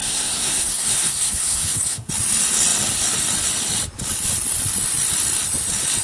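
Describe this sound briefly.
Turning tool cutting the outside of a spinning segmented wooden vase blank on a wood lathe.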